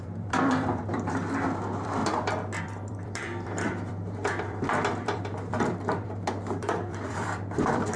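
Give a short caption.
Handling noise of a tumble dryer's heating element being worked free of its sheet-metal housing: metal and plastic parts clicking, scraping and rattling in quick irregular knocks, over a steady low hum.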